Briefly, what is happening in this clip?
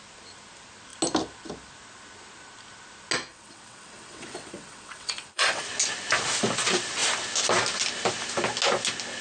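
A few separate metal clinks as bearing, pulley and washer parts are handled on a wooden workbench.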